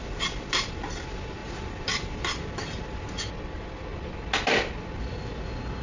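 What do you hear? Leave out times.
A spoon clinking and scraping against a steel pan while stirring thick gravy: a run of light clinks.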